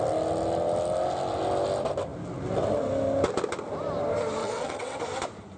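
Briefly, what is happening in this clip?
Drag-racing car engines.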